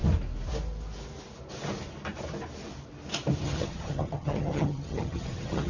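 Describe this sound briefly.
Things on a dresser being handled and set down: a run of irregular light knocks and clatters, with rustling in between.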